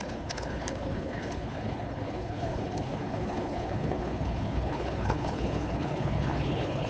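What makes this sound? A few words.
engine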